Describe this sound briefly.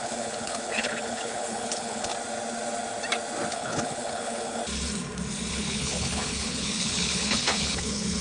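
Thin slices of marbled beef sizzling in a hot nonstick frying pan, a steady hiss, with a few sharp clicks of chopsticks on the pan as the meat is turned and lifted.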